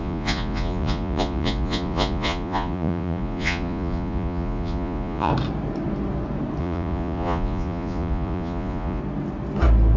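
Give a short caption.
Ceramic bowl and dish handling: a quick run of sharp clicks and clinks.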